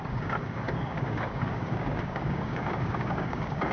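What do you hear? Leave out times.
Heavy rain falling.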